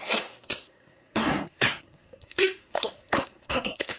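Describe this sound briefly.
Close-miked food-prep sounds on a bamboo cutting board: a metal fork rapidly stabbing a raw chicken breast.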